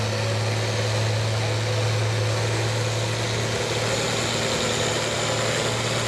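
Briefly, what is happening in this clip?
Diesel farm tractor pulling a sled under full load, its engine running hard and steady.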